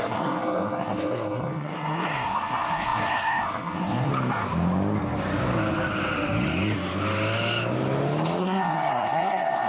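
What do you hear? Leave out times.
Nissan Skyline R32 drifting: its engine revs rise and fall again and again as the driver works the throttle through the slides, over a steady screech of sliding tyres.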